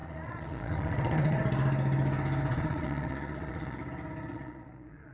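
A motor vehicle's engine running past, growing louder over the first couple of seconds and then fading away about five seconds in.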